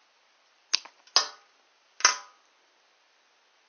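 Small jewelry wire cutters snipping earring wire: a few sharp snaps, a quick pair about a second in, then two more over the next second or so.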